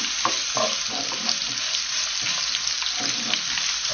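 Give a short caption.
Sliced onions sizzling in hot oil in a nonstick frying pan.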